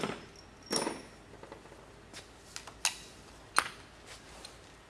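Wrench and bolt clinking against the Ford 289 V8 block while the oil pump bolts are worked loose: a few scattered, sharp metallic clicks and knocks, the loudest about a second in and near four seconds in.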